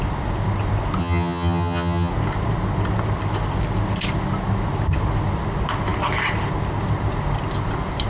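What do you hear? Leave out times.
A person eating.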